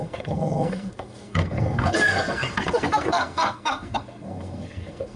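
People laughing in short, breathy bursts, set off by a sharp knock about one and a half seconds in.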